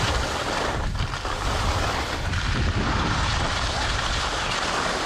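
Wind buffeting the microphone together with skis sliding and scraping over groomed snow: a steady rushing noise with a deep rumble, easing briefly about a second in.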